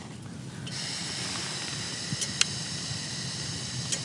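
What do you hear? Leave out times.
A sharp click.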